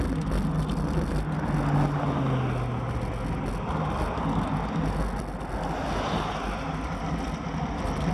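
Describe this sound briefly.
Wind and road noise rushing over a bicycle-mounted camera while riding.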